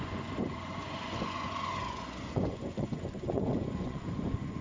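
Motorcycle taxi ridden along a city street, its engine running under a steady rush of wind and road noise. About halfway through, irregular low thumps of wind buffeting the microphone join in.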